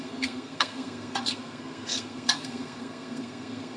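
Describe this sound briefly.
A metal spatula stirs and scrapes tomato sambal around a steel wok, with frequent sharp clicks of metal on the pan over the sizzle of the simmering sauce. A steady low hum runs underneath.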